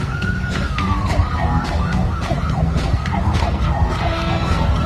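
A siren wails slowly up and back down, then switches to a fast yelp sweeping up and down about three times a second.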